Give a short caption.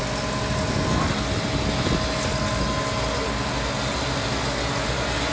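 Menzi Muck M545x walking excavator running, its diesel engine and hydraulics working steadily as the boom and loaded bucket move, with a higher steady tone that drops out and returns a few times.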